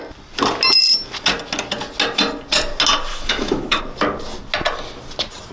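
Ratchet wrench clicking in short strokes on the go-kart's front shock mounting bolts, with metal-on-metal knocks and a brief metallic ring about half a second in.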